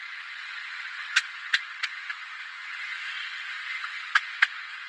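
Sharp joint cracks as the arm is stretched upward: a quick run of about four pops about a second in, then two more about three seconds later, over a steady hiss.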